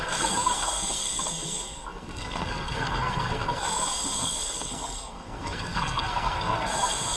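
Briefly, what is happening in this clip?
A scuba diver breathing through a regulator underwater, about eight breaths.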